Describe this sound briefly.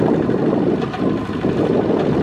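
Single-cylinder diesel engine of a walking tractor running steadily as it works through a flooded paddy, with louder, rougher stretches coming and going through much of it.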